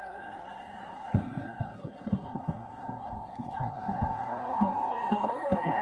The Riverfront, BFI Southbank, London, United Kingdom - Extinction Rebellion easter 2019: Crowd reacts to arrests
Every now and again police squads about 10 strong move in to make arrests of those sitting down blocking the bridge. Individual demonstrators are read their rights and if they refuse to move carried off by their arms and legs. There is no big confrontation. It is as non-violent as can be given the circumstances. The crowd chants throughout the process. Each person is cheered and clapped as they are arrested and taken to the nearby police vans. I can only watch in admiration at their commitment and determination.